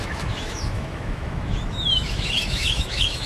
A flock of birds gathered at the corner birdsong, Sony ECM-MS907, Sony Hi-MD MZ-RH1
25 February 2012, 18:10